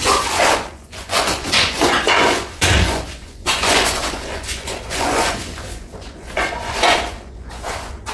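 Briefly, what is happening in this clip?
Tiling work: a trowel scraping over the floor in uneven strokes as tile adhesive is spread, with scattered knocks and clicks.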